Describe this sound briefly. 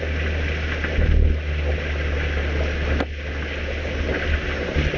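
Mazda MX-5 990S's 1.5-litre four-cylinder engine running at a steady cruise with the top down, under a strong low rumble of road and wind noise, with a few brief thumps.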